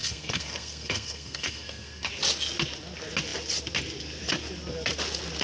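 Footsteps climbing stairs: sharp, even steps a little under two a second.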